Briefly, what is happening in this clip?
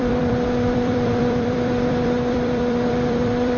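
Falcon Evo flying wing's electric motor and propeller, heard through its onboard camera, running with a steady hum over wind rush.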